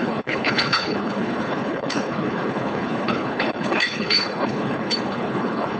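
Steel bolt clinking and tapping against a metal engine-mount plate as it is fed through the plate and started by hand. Scattered light metallic clicks, with a quick cluster of several about three and a half seconds in.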